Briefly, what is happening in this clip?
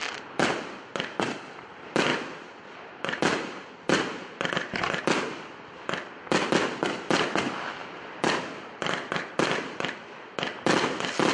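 Emperor Fireworks Maximum Impact 180-shot compound cake firing.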